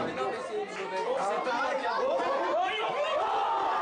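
Many voices shouting and chattering over one another at an amateur football match, with one drawn-out call near the end.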